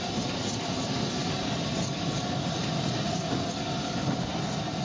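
Bagnall 0-4-0 saddle tank steam locomotive and its train running along the harbourside rails, a steady running noise with faint, irregular light clicks.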